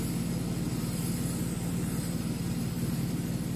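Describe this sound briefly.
A truck's diesel engine runs with a steady low hum, heard from inside the cab.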